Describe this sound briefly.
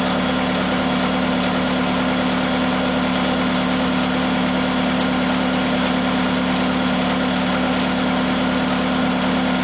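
The carrier machine's engine running steadily while it hydraulically drives the rotor of an Alamo DCHR rotary ditcher, the rotor spinning freely in the air without cutting. A steady, even drone with no change in speed.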